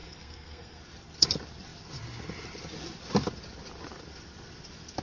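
Hands working a storage bag's nylon strap and buckle hardware around the seatbelt mount and roll bar: a sharp click about one and a half seconds in, a double knock a little past the middle, and a small click near the end, over a low steady hum.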